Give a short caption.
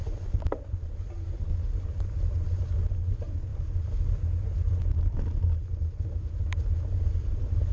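Mountain bike rolling down a snowy dirt trail: a steady low rumble of wind buffeting the GoPro's microphone and tyres on the ground.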